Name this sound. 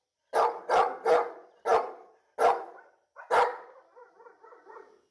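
dog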